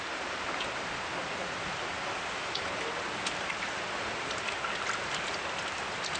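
Water running steadily from a hose into a plastic basin while hands swish through it, whipping up soapy water. Small splashes and drips tick over the running water, more of them near the end.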